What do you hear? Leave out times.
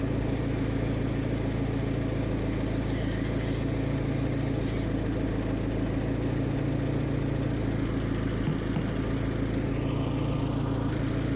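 Abarth's 1.4-litre turbocharged four-cylinder idling steadily with the air conditioning running.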